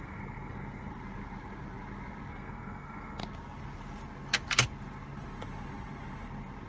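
Steady low hum of a BMW 523i (E39)'s straight-six engine idling, heard inside the cabin. About four and a half seconds in come two sharp clicks close together.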